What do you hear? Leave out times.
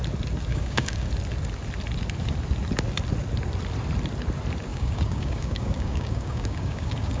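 Campfire crackling.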